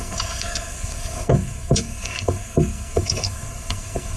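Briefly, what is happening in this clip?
Hand hydraulic crimping tool working as it crimps a copper lug onto heavy 4-gauge cable, and being handled on a table: about five separate sharp knocks and clicks.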